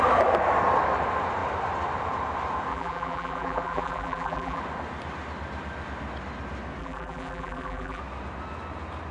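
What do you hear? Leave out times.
Diesel-hauled freight train rolling past: a steady low rumble of locomotive engines and steel wheels on rail.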